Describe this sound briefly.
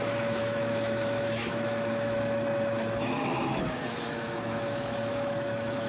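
Vacmaster bagless upright vacuum cleaner running steadily with a high motor whine.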